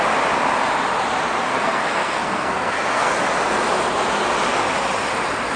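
Steady, even rushing noise of a distant approaching freight train, westbound coal empties, with no clear engine note or wheel clicks yet.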